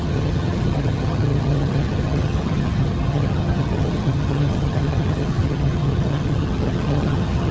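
Steady low rumble and rush of river passenger launches under way at speed: engine drone mixed with water churning along the hulls.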